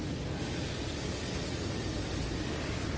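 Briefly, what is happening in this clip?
Steady outdoor background noise.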